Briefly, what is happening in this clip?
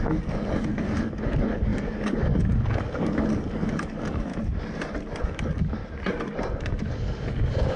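Mountain bike riding over a dirt trail with roots.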